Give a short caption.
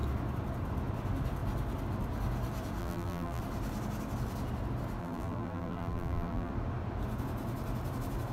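Bristle paintbrush brushing acrylic paint across a canvas in repeated strokes, a soft scratching and rubbing, over a steady low hum.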